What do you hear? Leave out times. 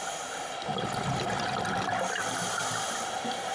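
Scuba diver breathing on a regulator underwater.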